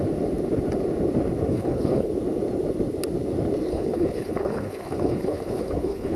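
Siemens Desiro diesel railcar running past at a distance: a steady low rumble of its diesel engine and wheels on the track.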